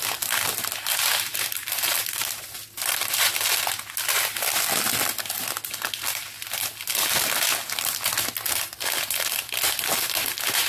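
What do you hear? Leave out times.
Plastic crinkling and rustling with many sharp crackles: strips of small sealed plastic bags of round diamond-painting drills being handled and unfolded.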